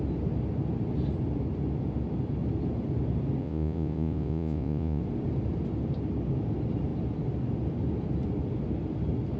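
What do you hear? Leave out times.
Airliner cabin noise in flight: the steady rush of the engines and the airflow, heard inside the passenger cabin, deep and unchanging.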